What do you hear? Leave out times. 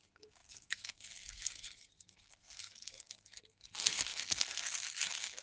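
Close-up chewing and crunching of a toasted bread sandwich filled with chips, with small mouth clicks.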